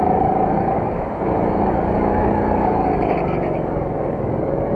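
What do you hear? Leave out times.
Go-kart engine heard from on board while lapping, its pitch climbing under throttle and falling back as it lifts for corners, over and over.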